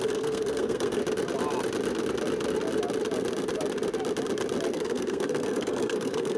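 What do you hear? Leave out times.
Several drummers playing a fast, continuous roll with sticks on plastic barrels topped with plastic tubs.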